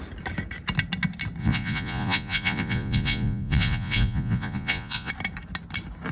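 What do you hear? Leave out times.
Irregular clicks, taps and light scraping from handling an Edwards 270 fire alarm pull station up close.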